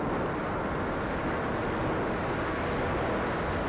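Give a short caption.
Loud wind buffeting the EKEN H9R action camera's built-in microphone while riding a motor scooter, a heavy rumbling roar that buries the scooter and traffic.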